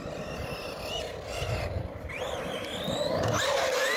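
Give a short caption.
Arrma Big Rock RC monster truck's electric motor whining as it is throttled up and eased off, with tyre noise, the pitch sliding up and down.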